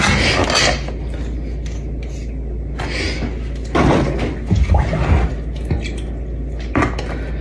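Kitchen handling noises as ladyfingers are laid into a glass baking dish: a few short scrapes and rustles, with a single sharp click a little after six and a half seconds in.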